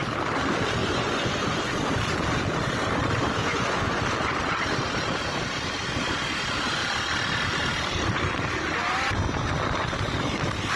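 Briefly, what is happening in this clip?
Steady road noise of a car travelling along a highway: tyres on asphalt, wind and engine blended into a constant rush.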